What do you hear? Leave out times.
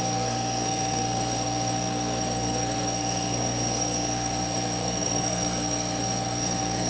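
CNC router running: a loud, steady machine hum and noise with a fixed high-pitched whine, unchanging throughout.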